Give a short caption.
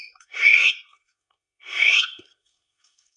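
Indian ringneck parakeet giving a string of short, raspy, high-pitched chattering calls, several ending in a rising squeak.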